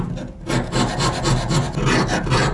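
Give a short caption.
Fast back-and-forth scraping and rubbing on a rusty chisel and its old wooden handle.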